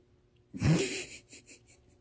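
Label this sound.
dog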